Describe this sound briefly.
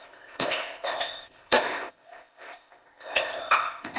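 Workshop power-tool work in long bursts, cutting and drilling, with knocks and handling noises in the short gaps between.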